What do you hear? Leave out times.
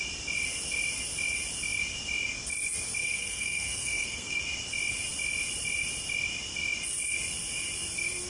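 Insects chirping steadily in a cricket-like chorus.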